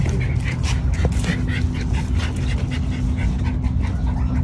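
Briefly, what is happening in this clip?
Miniature Schnauzer puppy panting, with frequent rustles and clicks of movement on its bedding, over a steady low hum.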